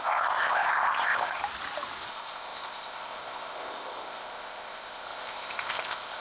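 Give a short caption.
A frog leaping into pond water among floating plants.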